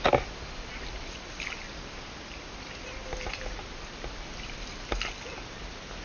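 Small wooden rowboat being paddled: faint water lapping and paddle strokes, with two sharp knocks, about half a second and four and a half seconds in, over a low rumble.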